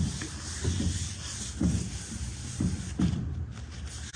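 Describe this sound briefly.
Fine 1,200-grit sandpaper rubbed lightly by hand over a freshly waxed timber tabletop.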